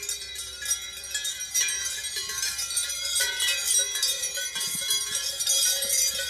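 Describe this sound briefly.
Cowbells worn by Holstein cows ring and clank unevenly as the cows run and trot about.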